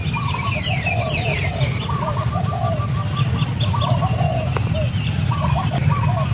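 Birds calling over and over in short chirps and whistled notes, with a run of quick falling chirps about half a second in, over a steady low rumble.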